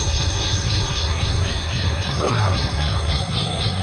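Insects chirping in a steady, rapid pulse, about four or five chirps a second, over a thin high steady buzz. A brief, louder falling sound comes about two and a half seconds in.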